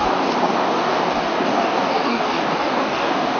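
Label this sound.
river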